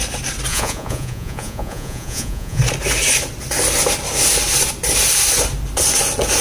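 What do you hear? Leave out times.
Craft paper being handled and worked by hand: irregular rustling and crinkling in short bursts.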